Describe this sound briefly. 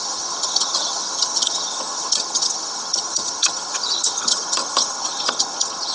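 Irregular rapid clicking and tapping of great tits and other small birds pecking at seed and hopping about a window-mounted feeder and twig perches. A few faint, short high chirps come through now and then.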